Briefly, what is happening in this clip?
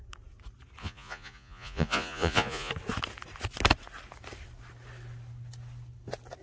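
Hiking boots crunching and scuffing on a steep, rocky desert trail: irregular footsteps.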